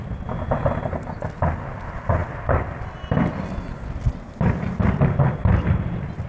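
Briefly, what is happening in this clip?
Fireworks going off: many sharp bangs at uneven intervals, each trailing off in a short rumble.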